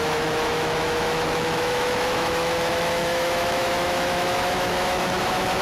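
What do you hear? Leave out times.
Formula 1600 race car engine pulling hard under load.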